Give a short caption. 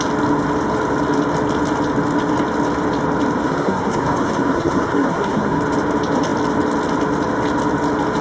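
Steady mechanical hum under a constant hiss, holding several fixed tones without change.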